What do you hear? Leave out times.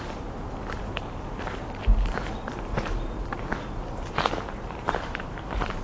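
Footsteps crunching on a gravel trail at a steady walking pace.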